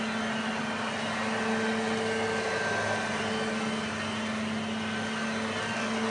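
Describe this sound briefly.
Hoover Junior U1104 upright vacuum cleaner running steadily with a constant motor hum.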